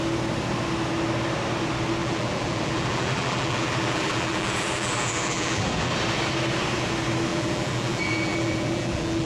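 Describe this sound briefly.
Steady hum of factory machinery and ventilation.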